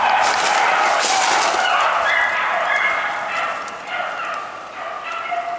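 A pack of beagles baying on a rabbit's trail, several dogs' long bawling cries overlapping, growing fainter toward the end as the chase moves off.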